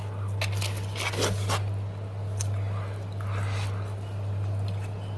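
A person chewing and biting into fried food, with scattered small crunches and mouth clicks over a steady low hum.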